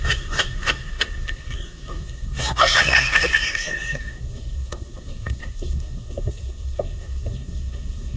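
A man chuckling in short bursts near the start and again at about two and a half to four seconds in. In between come scattered light clicks and taps as the battery tester's clamps are worked onto a car battery terminal.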